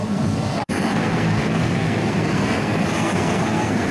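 Steady outdoor background of wind on the microphone and lapping surf, with a low motor drone from boats. The sound drops out for an instant about a second in.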